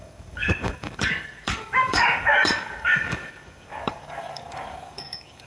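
Small hammer striking a steel chain link held in pliers on a wooden log, hammering the link closed. About six sharp metallic strikes come close together with a short ring after some of them, then one more strike about three and a half seconds in.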